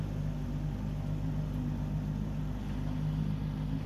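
Antique outboard motor running steadily at cruising speed, pushing a small aluminum boat along, with an even, unchanging engine note.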